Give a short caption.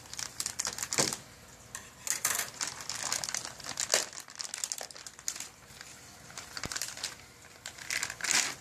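Black plastic protective bag crinkling and rustling in fits and starts as it is cut open with scissors and pulled off a new copier drum unit.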